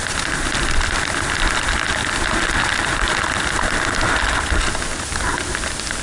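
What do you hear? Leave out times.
Snowboard sliding over snow down a slope.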